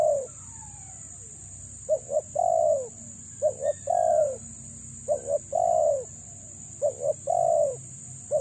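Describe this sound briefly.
Spotted dove cooing.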